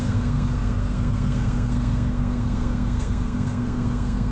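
Steady low hum and rumble inside a tram's passenger cabin, with a constant low tone from the tram's onboard equipment.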